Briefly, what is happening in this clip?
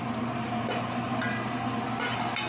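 Street food stall kitchen ambience: a steady machine hum with scattered clinks and clatter of dishes and utensils.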